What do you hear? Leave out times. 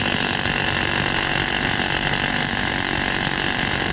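Handheld pneumatic air tool running on the wheel hub's nuts in two long, loud, steady high-pitched runs.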